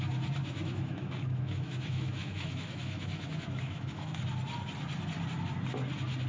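Flour-coated chicken pieces being shaken in a perforated plastic basket, loose flour rubbing and sifting through the holes with a soft, steady rustle. A faint low hum runs underneath, with a small click about four seconds in and another near six seconds.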